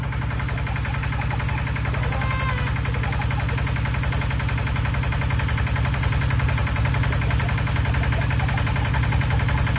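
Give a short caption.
Gamefowl roosters calling.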